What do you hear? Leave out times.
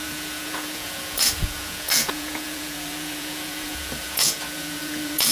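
Pneumatic brad nailer firing into pallet-wood boards: sharp shots in pairs.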